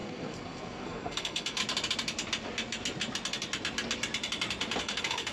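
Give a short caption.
Boat trailer reversing slowly down a wooden-plank launch ramp, rumbling with an occasional knock.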